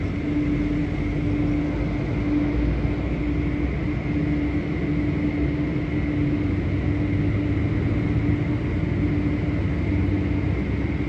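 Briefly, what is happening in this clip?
Automatic car wash air dryer blowers running, a steady loud rush of air with a low hum and a high whine held over it.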